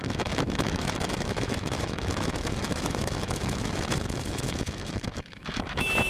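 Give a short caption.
A motorcycle is riding in traffic.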